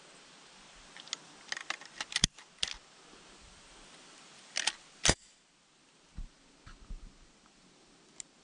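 Metallic clicks and clacks of a 1942 Reising Model 50 submachine gun being handled as it is readied to fire: a run of sharp clicks, then a louder clack about five seconds in, followed by quieter handling.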